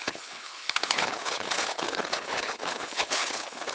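Rapid, irregular clicking and crackling as a circuit breaker is handled and pushed onto the bus stabs of a de-energised service panel, starting about a second in.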